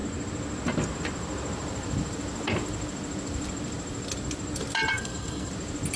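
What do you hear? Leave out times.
A few scattered metallic clinks and knocks of hand tools against metal.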